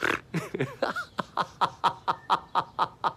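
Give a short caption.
A man's deliberate laughter-yoga laughter.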